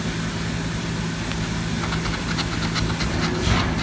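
A coin-type scratcher rubbing the latex coating off a scratch-off lottery ticket in quick short strokes, about four or five a second, starting about halfway through and strongest just before the end, over a faint steady low hum.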